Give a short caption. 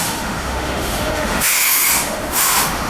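Aerosol smoke-detector test spray hissing from a can in three short bursts.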